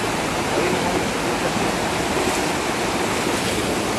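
Muddy floodwater of a torrent in spate after a thunderstorm, rushing steadily past in a continuous heavy noise.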